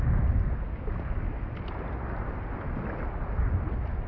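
Kayak being paddled on choppy sea water: water sloshing and splashing against the hull and paddle blade, with wind buffeting the microphone as a steady low rumble.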